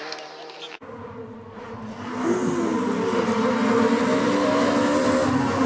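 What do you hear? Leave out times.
Rally car engines at hard throttle on a tarmac stage, the revs rising and falling through gear changes and a tight bend, with some tyre squeal.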